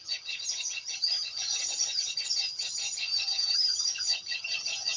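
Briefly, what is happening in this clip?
Small songbirds chirping and chattering without pause, rapid high-pitched calls overlapping one another.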